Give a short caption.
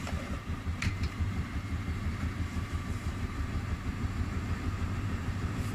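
Overloaded Miele Softronic W3523 front-loading washing machine running with a steady low rumble of motor and drum.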